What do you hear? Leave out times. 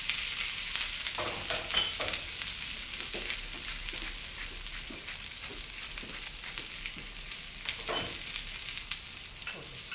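Food sizzling on a teppanyaki griddle.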